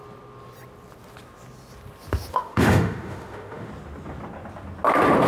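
A Brunswick Hitter Pearl bowling ball is released and lands on the lane with a loud thunk about two and a half seconds in. It rolls down the lane with a low rumble, then hits the pins with a sudden crash a little after four and a half seconds in, a strike.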